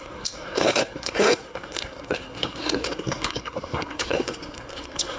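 Close-up eating sounds: chewing and mouth noises as a series of short irregular clicks, loudest about a half to one and a half seconds in.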